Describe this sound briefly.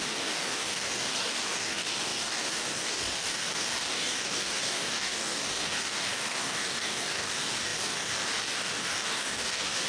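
Standing steam locomotive hissing steam in a steady, unbroken rush, loud and high-pitched, with no chuffing.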